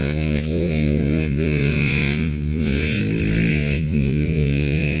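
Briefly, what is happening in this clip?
ATV engine revving hard while driving through deep mud.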